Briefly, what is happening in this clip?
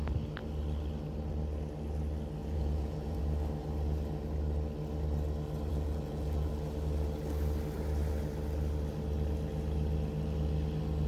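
Kolek fishing boat's engine running steadily, a low, evenly pulsing throb with a steady hum over it.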